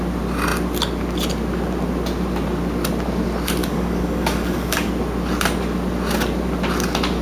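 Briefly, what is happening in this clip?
Carving knife slicing chips from a block of wood by hand.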